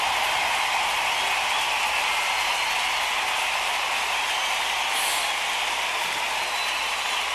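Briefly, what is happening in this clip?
Large stadium concert crowd cheering and screaming, a steady roar of many voices that fades slightly, with a few faint whistles.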